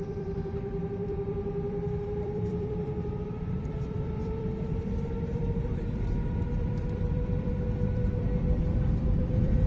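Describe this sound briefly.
Airbus A321 jet engines heard from inside the cabin over the wing, spooling up as thrust builds for takeoff.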